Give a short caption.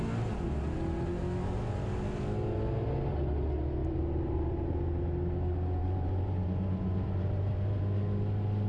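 LS-swapped Fox-body Mustang's 5.3 L V8 at full throttle on a drag pass.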